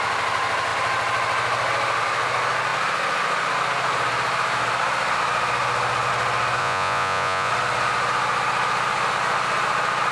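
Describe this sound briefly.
Kawasaki Vulcan S's 649 cc parallel-twin engine idling steadily.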